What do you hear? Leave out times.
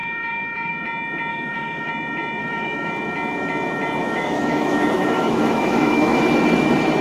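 Railroad grade-crossing bell ringing steadily with the gates down.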